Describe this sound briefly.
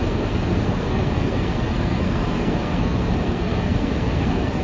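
Steady low rumble of distant engines.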